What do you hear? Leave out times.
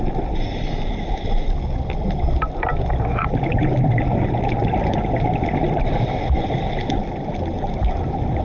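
Muffled, steady rushing and trickling water, heard as if through a sealed dive camera housing.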